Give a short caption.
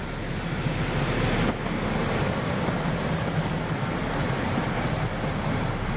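Two JR Hokkaido diesel limited express trains pass, one after the other.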